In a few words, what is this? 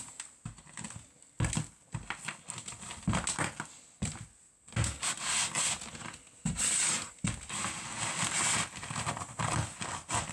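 biscuit crushing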